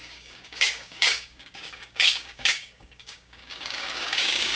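Sharp metallic clicks and clinks of small diecast pull-back toy cars being handled, a handful in the first three seconds. From about three and a half seconds in, a hiss swells up and holds.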